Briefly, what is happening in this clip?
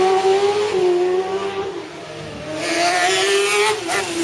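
Race car engines revving hard and dropping back again and again as the cars brake and accelerate through cone chicanes.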